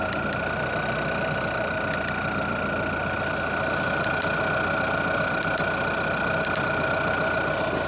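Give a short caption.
Dacia Duster's engine idling steadily, with a constant whine over the hum. A dozen or so light clicks are scattered through it.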